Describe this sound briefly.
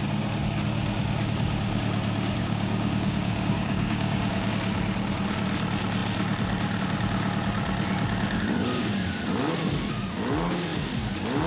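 Kawasaki ZX-9R carbureted inline-four engine running steadily at idle while its four carburettors are balanced on vacuum gauges.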